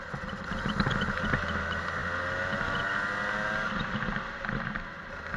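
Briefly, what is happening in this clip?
Go-kart engine heard from on board the kart, its pitch rising several times as the kart accelerates and dropping back as it slows for corners.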